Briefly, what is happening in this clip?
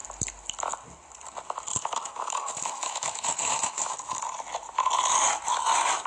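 Close-miked ASMR eating sounds.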